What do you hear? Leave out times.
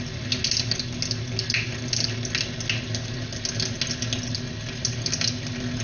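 Kitchen mixer tap running a thin stream into a stainless steel sink.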